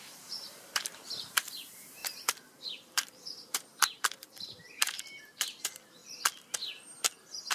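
Hen pecking feed pellets from a plastic bowl: a run of sharp, irregular beak clicks on the pellets and bowl. Small birds chirp in the background.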